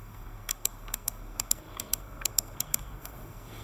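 A quick, irregular run of about a dozen sharp clicks over roughly two seconds, over a low steady hum.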